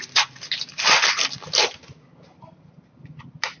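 O-Pee-Chee Platinum hockey cards being flicked and slid through by hand: a quick run of short rustling flicks for about two seconds, then quiet with a single faint click near the end.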